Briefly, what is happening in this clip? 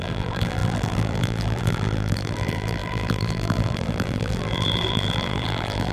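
A basketball being dribbled on a hardwood gym floor during a game.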